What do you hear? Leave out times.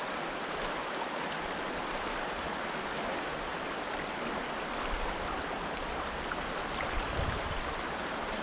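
Steady rush of a flowing trout stream's riffles and current.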